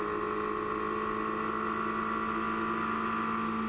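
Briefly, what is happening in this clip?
Motorcycle engine running steadily at highway cruising speed, a constant drone heard from the rider's seat.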